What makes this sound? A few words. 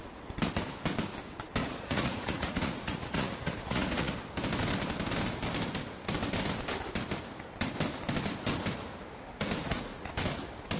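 fireworks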